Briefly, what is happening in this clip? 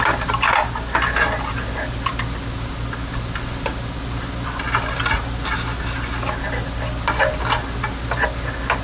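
Irregular small clicks and taps of hand tools and small parts being handled inside an amplifier chassis during repair work, over a steady low hum.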